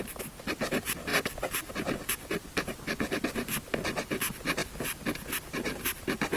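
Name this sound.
pen writing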